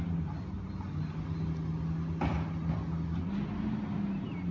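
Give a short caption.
Recycling truck's engine running steadily down the street.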